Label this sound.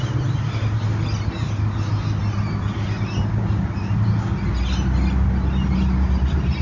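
cat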